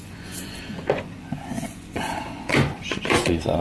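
Small plastic containers of diamond-painting drills being opened and handled: sharp clicks and taps, one about a second in and the two loudest about half a second apart near the end.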